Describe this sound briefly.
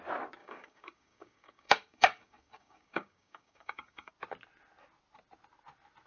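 Flat-blade screwdriver scraping and picking at a Seagate hard drive's label and metal case while the label is peeled back.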